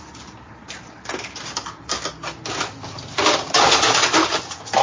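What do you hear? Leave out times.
Clicks, taps and clatter of plastic paint bottles and a plastic tray being handled and set down on a tabletop.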